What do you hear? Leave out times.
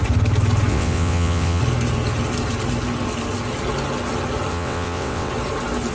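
Drain-cleaning machine running with its cable turning inside a blocked drain pipe, a steady motor hum, while grey sludgy water pours out of the pipe opening into the pit.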